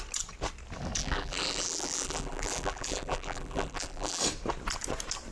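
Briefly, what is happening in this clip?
Close-miked eating: biting and chewing skewered bobo chicken items in chili oil, a dense run of wet smacks and small crunchy clicks with a few longer hissy stretches in between.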